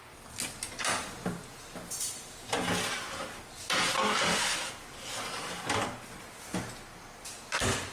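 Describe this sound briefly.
A metal pan being set into a countertop oven, with a run of knocks and clicks as it goes in and the door shuts.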